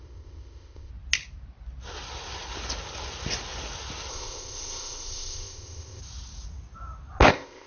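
A firecracker's fuse hisses steadily for about five seconds, then the firecracker goes off with one sharp, loud bang near the end. A short sharp click comes a little over half a second in.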